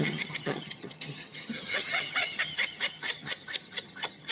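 A person laughing in a quick run of short breathy bursts, rising into high-pitched giggling about two seconds in.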